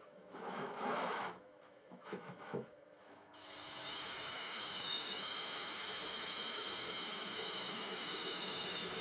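Cordless drill-driver running steadily as it drives a small screw at the edge of the MDF panel on the pine frame, starting a little over a third of the way in. Before it, a knock and a short scrape as the panel is laid on the carcass.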